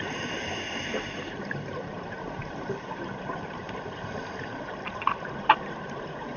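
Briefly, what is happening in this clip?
Underwater sound through a GoPro's waterproof housing.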